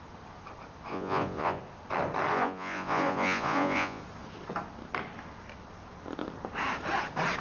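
Japanese pull saw cutting a small wooden practice piece: a run of rasping strokes starting about half a second in, a pause broken by a single knock, then a quicker run of strokes near the end as the blade rides against a wooden jig for the 45-degree cut of a jaguchi joint.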